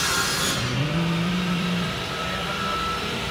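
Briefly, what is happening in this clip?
A loud, harsh scraping noise of the sawing kind.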